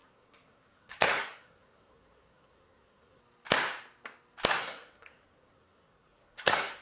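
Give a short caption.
Crosman A4-P CO2-powered BB air pistol firing.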